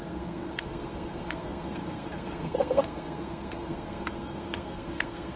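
Steady hum of the space station's cabin fans and equipment, with faint sharp ticks about every three-quarters of a second and a brief voice sound about two and a half seconds in.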